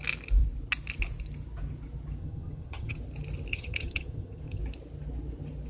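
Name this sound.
pasta jar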